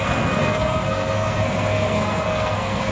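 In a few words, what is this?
forage harvester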